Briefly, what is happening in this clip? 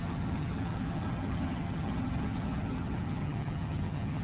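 A John Deere tractor's diesel engine runs steadily under load as it pulls a John Deere 468 round baler through hay windrows.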